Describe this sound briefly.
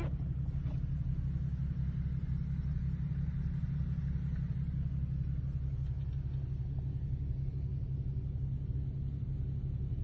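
Steady low rumble of a car's engine and road noise heard from inside the cabin as it drives through floodwater.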